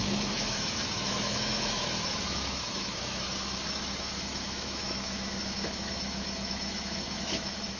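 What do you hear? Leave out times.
Opel Manta's engine idling steadily.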